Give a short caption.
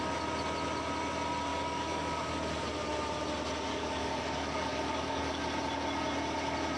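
Small motor of a miniature model wheat thresher running steadily under load as it threshes wheat, a continuous drone with a slightly wavering whine.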